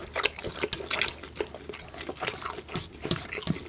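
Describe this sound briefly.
Close-miked chewing of soft Swedish meatballs in gravy: wet mouth smacks and many sharp, irregular clicks, with a metal fork working the meatballs on a plastic-wrapped cutting board.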